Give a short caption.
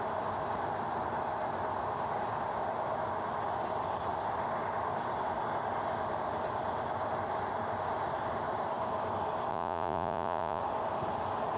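Passenger train running across a steel-truss bridge's rail deck: steady, even wheel-on-rail running noise with no let-up.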